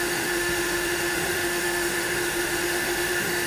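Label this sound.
stand mixer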